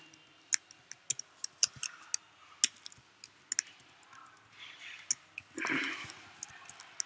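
Scattered faint computer-keyboard keystrokes as code is typed, with a brief faint vocal sound about six seconds in.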